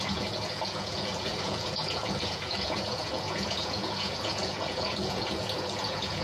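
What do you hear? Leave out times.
Bath bomb fizzing in bathwater: a steady crackling hiss of bursting bubbles.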